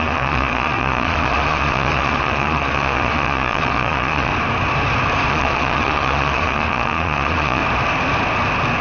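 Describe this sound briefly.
A 1946 Aeronca Champ's engine and propeller drone steadily on final approach, heard from inside the small cockpit.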